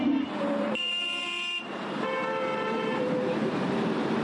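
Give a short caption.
Car horns blowing as the retro-car column sets off.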